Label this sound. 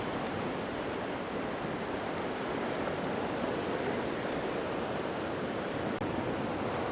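ocean surf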